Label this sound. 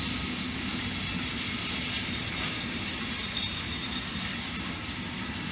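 freight train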